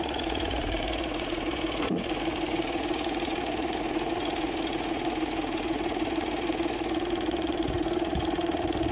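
A steady mechanical hum holding one low tone, with a single short sharp sound a little over one and a half seconds in.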